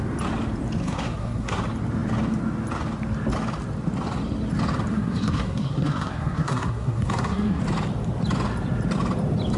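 Hoofbeats of a sport horse cantering on sand arena footing, a steady rhythm of a few beats a second.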